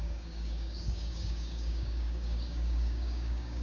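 A few short bird chirps over a steady low rumble of outdoor background noise.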